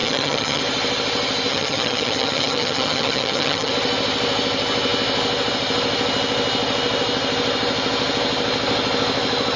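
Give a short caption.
Electric stand-mounted diamond core drill running steadily under load, its water-cooled core bit cutting into a bituminous (DBM) road surface, with a high, steady motor whine.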